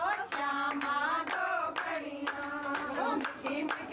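Group of women singing a Himachali Pahari bhajan kirtan, with hand claps keeping the beat at about two a second.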